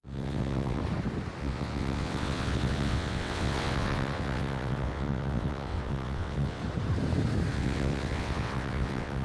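Small waves breaking and washing around in shallow sea water, with wind buffeting the phone's microphone as a steady rumble.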